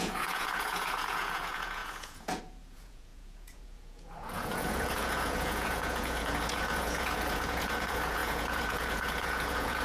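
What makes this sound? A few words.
lottery machine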